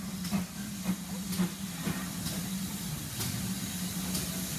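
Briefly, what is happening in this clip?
Steam locomotive 6990 Witherslack Hall, a GWR Modified Hall 4-6-0, pulling away under steam.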